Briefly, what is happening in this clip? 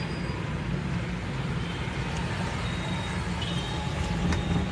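Steady low rumble of engine and road noise heard from inside a moving vehicle's cabin.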